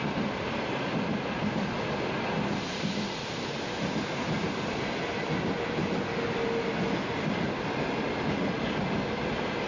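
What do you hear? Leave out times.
Passenger coaches of a long express train rolling past at speed, wheels clacking over the rail joints with a steady rumble.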